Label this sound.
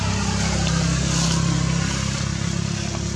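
vehicle engine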